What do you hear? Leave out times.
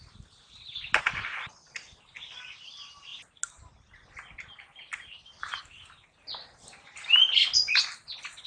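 Scattered short animal calls, birds chirping among them, coming and going in brief bouts.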